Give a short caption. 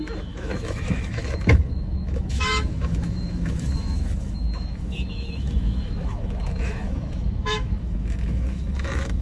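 Steady road and engine rumble inside a car cabin in heavy traffic.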